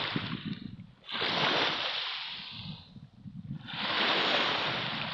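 Small waves breaking and washing up onto a pebble shore, three surges of rushing water about two seconds apart, the second and third the loudest.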